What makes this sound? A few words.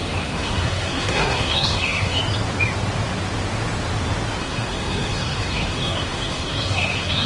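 bird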